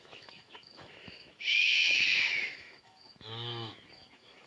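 A loud, hoarse rasp lasting about a second, then a young calf's short moo about three and a half seconds in, over the faint steady chirping of crickets.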